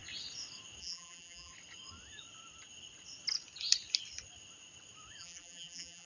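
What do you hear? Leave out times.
Night insect chorus, crickets trilling steadily at two high pitches, with scattered faint clicks.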